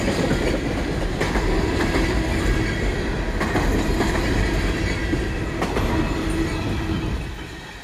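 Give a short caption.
A CSX freight train of empty municipal waste container cars rolling past.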